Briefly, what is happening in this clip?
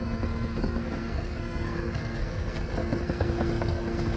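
Caterpillar 259D compact track loader's diesel engine running steadily as the machine drives on its new steel tracks, growing louder as it comes closer, with many short clanks and clicks from the tracks.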